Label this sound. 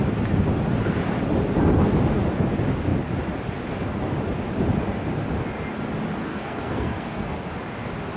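wind noise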